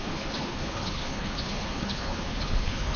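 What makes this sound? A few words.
crow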